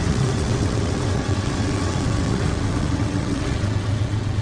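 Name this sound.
train horn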